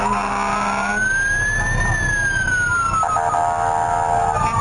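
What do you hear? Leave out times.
Sirens of several fire engines sounding together in a slow drive-by.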